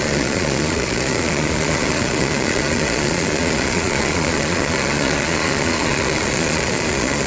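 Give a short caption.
Airbus A380's Rolls-Royce Trent 900 turbofans running at low taxi power as the aircraft rolls slowly past: a steady, unchanging jet rumble with faint high whining tones above it.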